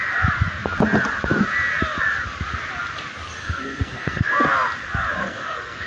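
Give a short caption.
Several crows cawing, with many overlapping calls throughout.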